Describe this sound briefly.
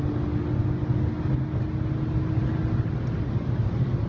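Nissan GT-R's twin-turbo engine, heard from inside the cabin, accelerating hard from about 20 mph toward 156 mph. The engine note climbs through each gear and drops at four upshifts, the gears lasting longer as speed builds, over loud wind and road noise.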